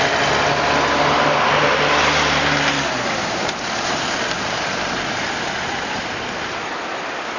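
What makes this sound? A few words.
river flood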